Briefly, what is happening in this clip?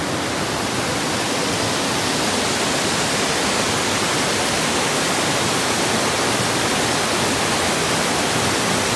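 Water from a small forest stream pouring over a rocky cascade into a pool.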